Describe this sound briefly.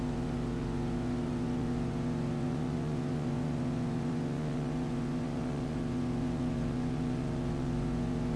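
Steady electrical hum, several even tones stacked one above another, over a constant hiss: no sound from the scene itself.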